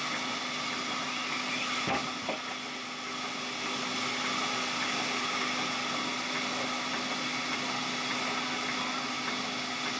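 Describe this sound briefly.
Large belt-driven band saw running steadily as it cuts through a thick mahogany slab, its motor and blade giving a loud, even hum and whine.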